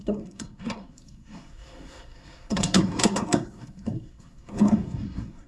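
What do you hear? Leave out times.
Hand tools working on metal fittings: irregular clicks, clinks and knocks as nuts and parts of a new air-brake coupling are turned and fitted.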